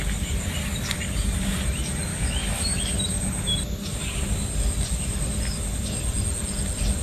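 Rice-field ambience: scattered short bird chirps over a steady low rumble.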